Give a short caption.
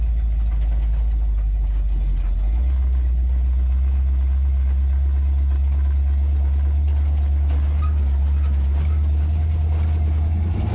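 Old 4x4 truck's engine and drivetrain running as it drives over rough ground, heard from inside the cab. A loud low drone shifts in pitch several times as the throttle and speed change.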